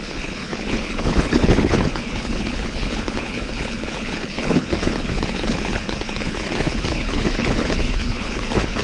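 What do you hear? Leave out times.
Mountain bike riding along a dirt trail: steady tyre and wind noise with scattered small knocks and rattles.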